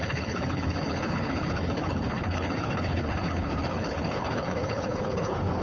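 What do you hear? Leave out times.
The Sooperdooperlooper steel roller coaster train rattling and clattering along its track, heard continuously and loudly from a seat on the train.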